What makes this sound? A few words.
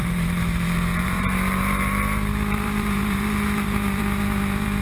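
race car engine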